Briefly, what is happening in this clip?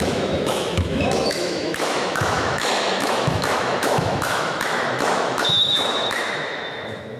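Volleyball play in a sports hall: a ball bouncing on the floor and thuds of hits, with short high squeaks from sneakers on the hall floor and voices echoing in the hall.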